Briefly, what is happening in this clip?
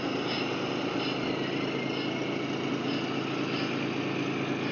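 Steady din of running radio-controlled model trucks and their sound-module engine noise.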